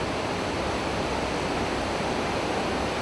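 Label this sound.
river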